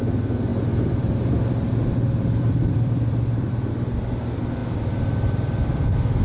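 Ship's engine running steadily, a loud low drone with a fine even pulse, heard below deck in the cabins.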